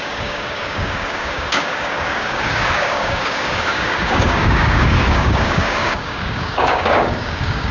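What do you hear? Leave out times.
Road traffic: cars passing one after another, swelling and fading.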